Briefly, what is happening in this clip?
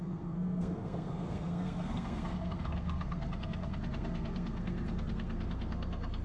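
Enclosed lifeboat's diesel engine running steadily with a fast, even knocking pulse, heard inside the closed hull.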